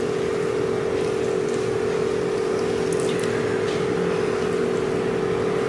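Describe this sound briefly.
Cheese-topped crusty bread being torn apart by hand.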